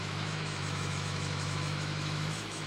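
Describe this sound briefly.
JCB backhoe loader's diesel engine running steadily, a low even hum that swells and eases slightly now and then.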